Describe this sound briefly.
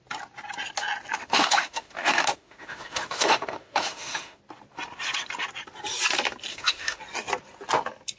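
Cardboard box and clear plastic packaging tray being handled and opened by hand: irregular clicks, scrapes and crinkles.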